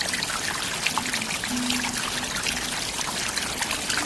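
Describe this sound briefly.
Small woodland stream trickling and splashing down a cascade of mossy rock steps, a steady even rush of water.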